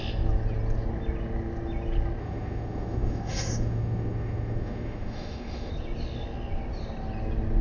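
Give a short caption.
Outdoor ambience: a steady low rumble with a faint hum, and a few short, high calls of small birds scattered through it, one a buzzy trill.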